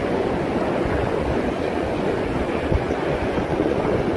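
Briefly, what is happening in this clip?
Steady wash of sea surf on a sandy beach, with wind rumbling on the microphone.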